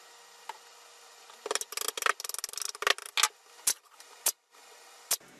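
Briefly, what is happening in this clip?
Light wooden knocks and clicks as small pine strips are set and tapped into a glued frame.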